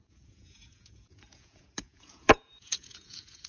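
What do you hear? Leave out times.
A run of food-preparation sounds: sharp knife taps and chops on a wooden cutting board, with longer stretches of scraping and tearing between them.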